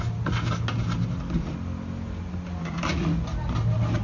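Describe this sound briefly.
A hard-plastic watering can being handled and set down on a wooden tabletop: rubbing, scraping and light clicks and knocks of plastic on wood, over a low steady hum.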